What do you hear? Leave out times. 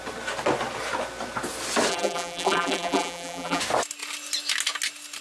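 Household handling sounds.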